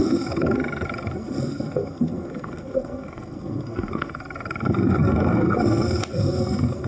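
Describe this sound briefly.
Scuba regulator breathing heard underwater.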